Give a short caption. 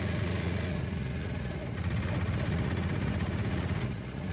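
Auto rickshaw engine running steadily as it drives along a road, heard from inside the open cabin behind the driver, with road and wind noise.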